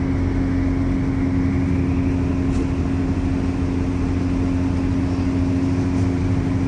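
Steady mechanical hum of a fan or electric motor, with one constant tone over a low drone. Two faint light ticks come about 2.5 and 5.5 seconds in.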